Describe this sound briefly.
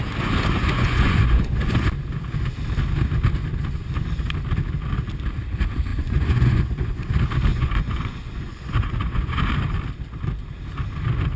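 Wind buffeting the microphone and water rushing and splashing along the hull of a J/30 sailboat heeled over under sail during a tack.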